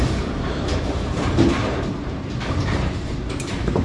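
Pliers working a broken bearing shaft out of a bowling pinspotter toggle: faint metal-on-metal handling clicks and scrapes, with a sharp knock at the start, over a steady low rumble.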